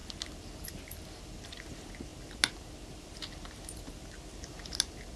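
Cat chewing dry kibble: faint, irregular crunches, with one sharper click about two and a half seconds in.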